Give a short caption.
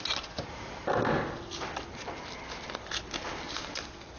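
Hands handling a black sheet and a roll of heat-resistant tape: small crinkles and clicks.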